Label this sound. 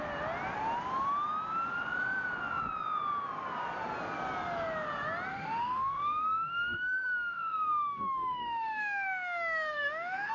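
police siren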